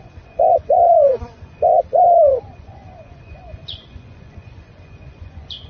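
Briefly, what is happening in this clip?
Spotted dove cooing.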